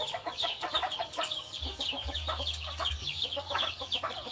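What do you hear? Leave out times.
Many small birds chirping, a dense, continuous run of short, high, falling chirps, with a low rumble that comes and goes underneath.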